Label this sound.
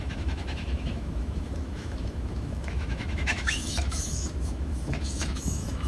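dog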